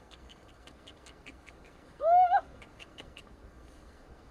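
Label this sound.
animal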